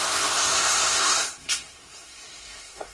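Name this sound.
tap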